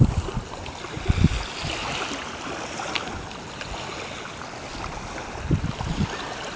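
Wind buffeting the microphone in gusts, at the start, about one and a half seconds in and again around five and a half seconds in, over a steady wash of small waves on open water.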